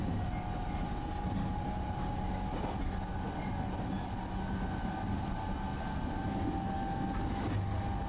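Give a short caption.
Electric train running, heard from inside the passenger car: a steady low rumble with a faint whine that slowly rises in pitch and a few scattered clicks.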